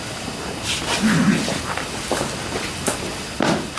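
Performers moving about a small stage: scattered footsteps and shuffles, a short low vocal sound about a second in, and a sharp knock shortly before the end.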